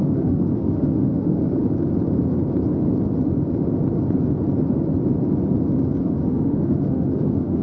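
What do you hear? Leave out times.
Steady cabin noise of an Airbus A321neo in flight, heard from a window seat: the drone of its Pratt & Whitney PW1100G geared turbofans mixed with the rush of air along the fuselage, with a faint steady tone over it.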